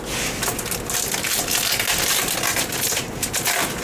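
Red foil wrapper of a Panini Playbook football trading-card pack being torn open and crinkled as the cards are pulled out. A run of sharp crackling rustles starts about half a second in, with the loudest crackles near two seconds and near the end.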